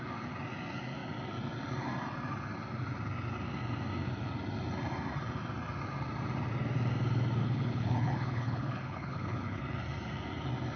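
Handheld butane gas torch burning steadily, its flame heating the aluminium crankcase's crankshaft bearing housing so that the housing can be sleeved, with a steady low hum underneath.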